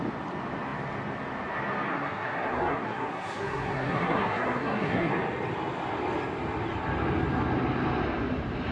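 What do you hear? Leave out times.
Boeing 777's twin jet engines climbing out after takeoff.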